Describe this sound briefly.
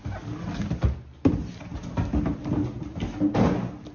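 Large cardboard box being handled on a counter.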